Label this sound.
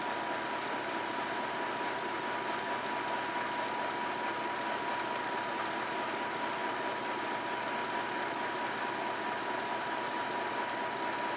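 diesel locomotive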